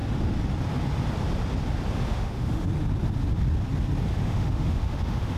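Wind buffeting the microphone as a steady low rumble, over the constant wash of surf breaking on the shore.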